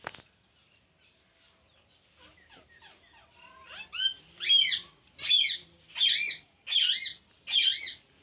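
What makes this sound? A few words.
parakeet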